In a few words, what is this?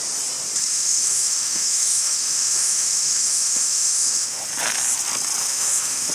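cicada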